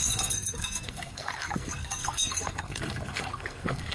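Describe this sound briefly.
Small waves lapping and gurgling against the rocks of a lakeshore, with scattered clicks, knocks and rustles of handling on the rocks.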